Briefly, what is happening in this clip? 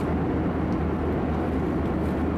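Steady cabin noise inside an Airbus A319 airliner: an even rush of engine and airflow noise over a constant low hum.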